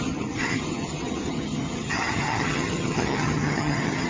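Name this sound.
vehicle engine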